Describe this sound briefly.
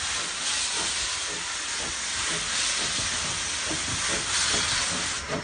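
LB&SCR Terrier 0-6-0 tank engine No. 2678 pulling away, its cylinder drain cocks hissing steam loudly.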